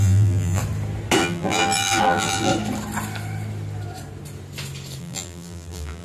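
Kitchen cookware clinking and knocking as an omelet is set down on a wooden cutting board: a quick cluster of metal knocks and clinks, one ringing briefly, about one and a half to two and a half seconds in, then a few lighter ticks.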